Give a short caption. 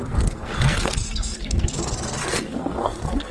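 Creek water sloshing and lapping around a person wading waist-deep, with scattered small splashes and a low rumbling underneath.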